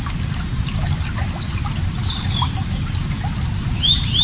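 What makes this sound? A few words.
stream and bird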